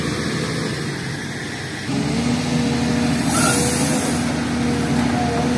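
SDLG hydraulic excavator's diesel engine running; about one and a half seconds in it picks up and holds a steady, higher note as the machine lifts and swings a full bucket of soil. A short hiss comes a little past the middle.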